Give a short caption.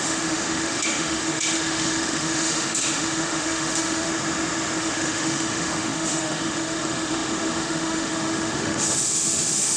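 Steady hum of a kitchen range-hood exhaust fan.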